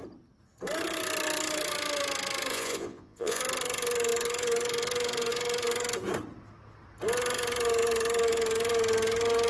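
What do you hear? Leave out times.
Badland 2000 lb electric winch motor whining as it pulls the cable tight against a heavy load, run in about nine bursts by remote, the pitch sagging in several runs as it strains. The winch is being pushed to its maximum pull.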